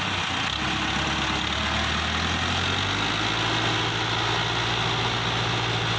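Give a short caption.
Massey Ferguson 185 tractor's four-cylinder diesel engine running steadily while it drives a rotary tiller through the soil.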